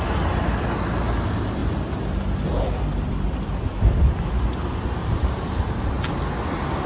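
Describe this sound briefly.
Street traffic: a steady hum of road noise with cars passing.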